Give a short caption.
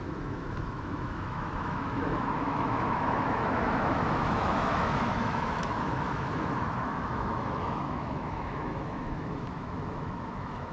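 A car passing by.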